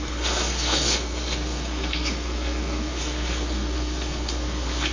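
Wet slurping and sucking while eating raw soy-sauce-marinated crab, in a few short bursts: the longest about half a second in, more around two and three seconds, and one near the end. A steady low hum runs underneath.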